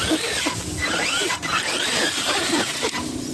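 Electric drive of an Axial Ryft RBX10 RC rock bouncer whining, its pitch rising and falling about five times as the throttle is blipped. The whine stops about three seconds in.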